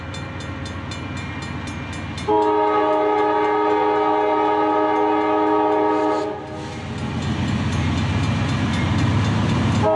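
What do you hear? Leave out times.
A Norfolk Southern freight locomotive's multi-chime air horn blowing the grade-crossing signal.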